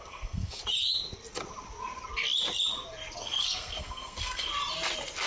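Birds chirping faintly in short calls, with a few low thumps of handling noise.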